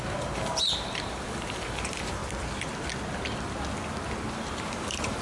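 A cat crunching dry kibble: irregular crisp crunches over a low background rumble, with a brief high chirp about a second in.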